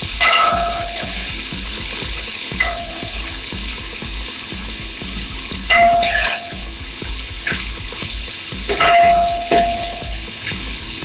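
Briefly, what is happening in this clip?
Sliced onions hitting hot oil in a wide aluminium uruli and frying with a steady sizzle as a spatula stirs and scrapes them. The spatula now and then strikes the metal pan, giving short ringing tones.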